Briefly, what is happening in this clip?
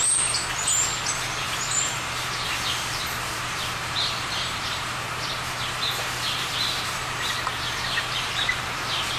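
Birds calling.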